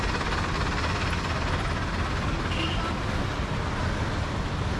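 Street traffic: a steady rumble of passing and idling vehicles.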